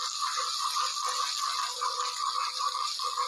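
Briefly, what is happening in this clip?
Chopped drumsticks, bottle gourd and ivy gourd sizzling steadily as they sauté in hot oil in a kadai, with the irregular scrape and clack of a wooden spatula stirring them.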